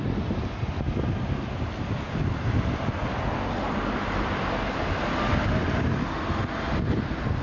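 Road traffic on a busy city street: a steady rumble of passing cars and buses. It cuts in abruptly just after the start.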